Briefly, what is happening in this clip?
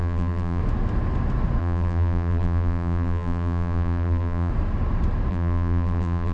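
Steady low rumble with a constant faint hum from running shop machinery around a CNC stone bridge saw.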